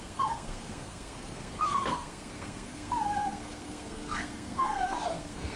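Entlebucher Mountain Dog puppies whining: a string of about eight short, faint, squeaky calls, each falling in pitch.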